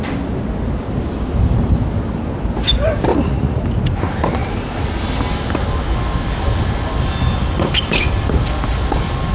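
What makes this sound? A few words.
tennis ball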